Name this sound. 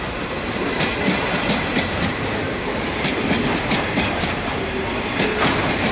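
freight train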